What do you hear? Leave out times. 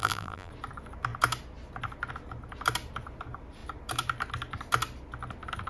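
Mechanical keyboard fitted with yellow switches being typed on steadily: a fast, continuous patter of key clicks.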